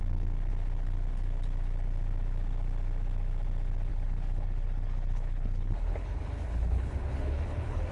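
Freightliner M916A3 semi tractor's diesel engine running, heard from inside the cab as a steady low drone. Near the end the engine note changes and a high whine rises as the truck pulls away from a stop.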